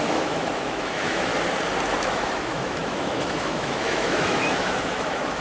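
Steady wash of sea waves on the shore.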